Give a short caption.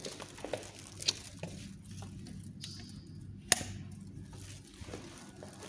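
Handling noise from a handheld phone: fabric brushing over the microphone and scattered light taps and knocks.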